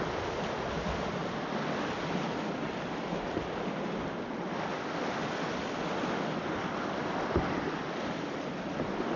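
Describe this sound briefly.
Whitewater rapids rushing and splashing close around a kayak as it runs through breaking waves. Steady loud rushing.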